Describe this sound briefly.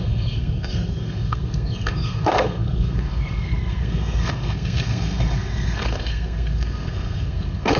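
Small electric motor and plastic gears of a toy truck whining, the pitch wavering up and down as it drives.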